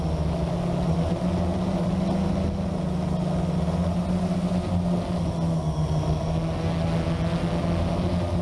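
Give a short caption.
Blade 350 QX quadcopter's four brushless motors and propellers buzzing steadily in flight, the pitch shifting slightly up and down as the throttle changes.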